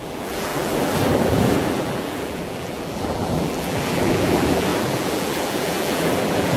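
Ocean surf washing over rocks along a rocky shoreline, with wind. The rushing noise swells twice and cuts off suddenly near the end.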